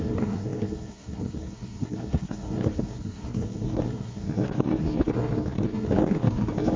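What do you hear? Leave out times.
Wind buffeting the microphone.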